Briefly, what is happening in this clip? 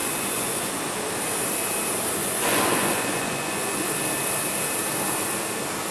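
UV LED flatbed printer running.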